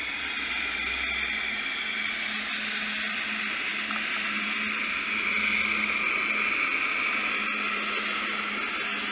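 Steady underwater hiss heard through a submerged camera in its housing as it drifts over the bottom with the rig, with a faint steady hum underneath.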